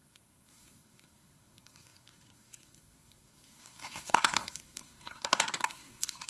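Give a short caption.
Ice ball coated in cornstarch being pressed and crushed into loose cornstarch.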